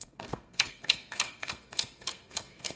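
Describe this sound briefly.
A tarot deck being shuffled by hand.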